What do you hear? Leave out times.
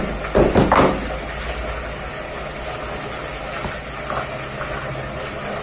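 Kitchenware clattering while food is dished out.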